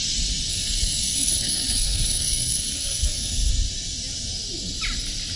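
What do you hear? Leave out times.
Miniature 15-inch gauge steam locomotive standing in steam, blowing off steam with a loud hiss.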